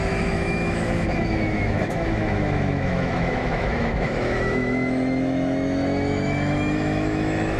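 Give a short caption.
BMW E46 M3 race car's straight-six engine heard from the cockpit under hard driving.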